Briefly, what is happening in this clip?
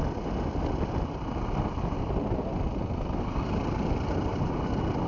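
Trail motorcycle engine running steadily while the bike rides along a grassy track, with heavy wind rumble on the microphone.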